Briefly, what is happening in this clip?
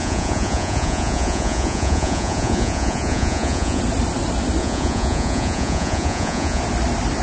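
Small stream and a little waterfall running, a steady rush of water.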